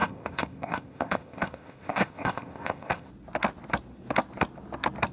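Fingers tapping and clicking on the receiver and bolt handle of an airsoft sniper rifle: a quick, uneven run of sharp clicks, about four a second.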